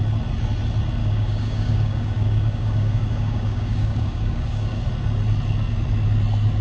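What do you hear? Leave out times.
Long Union Pacific autorack freight train rolling past a grade crossing, a steady low rumble heard from inside a car's cabin.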